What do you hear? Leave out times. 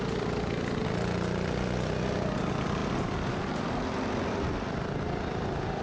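Go-kart engine running, its pitch rising and falling again and again as the kart speeds up and slows, over a steady rushing noise.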